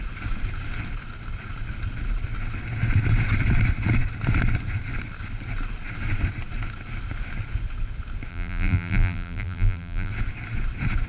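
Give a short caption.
Skis sliding over crusty, wind-packed snow, with wind rushing over the camera microphone and several louder knocks and scrapes along the way.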